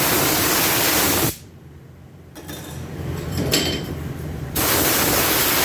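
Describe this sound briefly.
Compressed-air spray gun blasting a cleaning spray onto automatic transmission parts.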